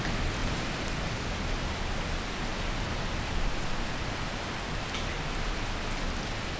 ex Soviet military base, Vogelsang - inside building during thunderstorm
seeking shelter inside building, during thunderstorm
(SD702, MKH8020)